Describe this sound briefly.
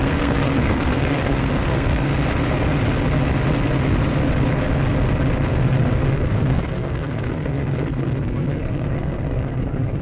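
Ariane 5 rocket launching, its main engine and twin solid rocket boosters firing.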